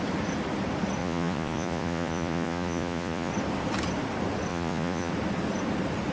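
An insect chirping in an even rhythm, about three short high chirps every two seconds, over a steady low rumble and hiss of open-air background noise. A single sharp click comes about four seconds in.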